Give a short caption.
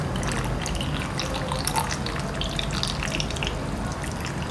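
Salt brine poured from a plastic bottle into a plastic jug packed with pickling vegetables: a faint, steady trickling and dripping.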